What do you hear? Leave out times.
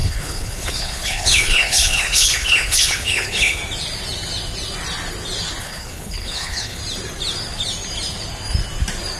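Birds chirping and calling.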